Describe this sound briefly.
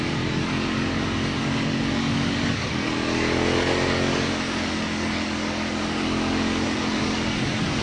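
Aprilia Tuono motorcycle engine heard from on board while riding.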